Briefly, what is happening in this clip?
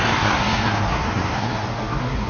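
Cars driving through a flooded street, tyres hissing and splashing through standing water.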